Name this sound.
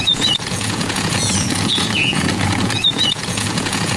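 hoe scraping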